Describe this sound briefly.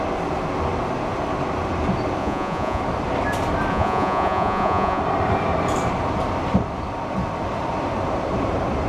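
Interior running noise of a 1977 Siemens-Duewag U2 light rail car travelling at speed: a steady rumble of wheels on rail.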